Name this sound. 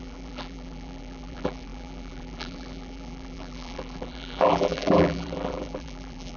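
tools on workbench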